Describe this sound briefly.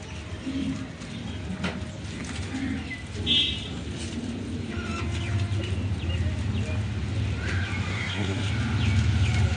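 Farmyard birds calling.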